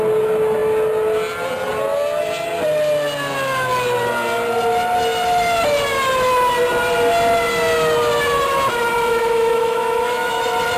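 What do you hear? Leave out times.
Formula One cars' high-revving V8 engines whining through a corner, more than one engine note heard at once. The pitch sweeps down and back up, with sudden steps as the drivers change gear.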